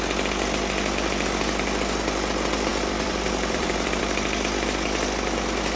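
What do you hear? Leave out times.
Chainsaw running at idle.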